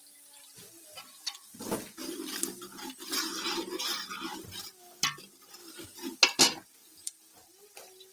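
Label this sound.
frying food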